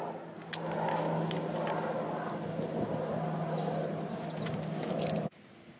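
A steady engine-like rumble with a constant low hum, with a few short sharp clicks on top. It cuts off abruptly about five and a half seconds in, leaving only faint background.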